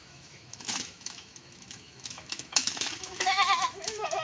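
Scattered clicks and clanks from the hand tractor's metal frame and wheels as it is manhandled down the slope. Near the end come two short quavering, bleat-like calls.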